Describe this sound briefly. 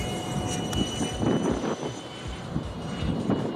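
Electric ducted-fan (impeller) engine of a 12S fibreglass Spark RC jet flying past with a high-pitched whine over rushing air.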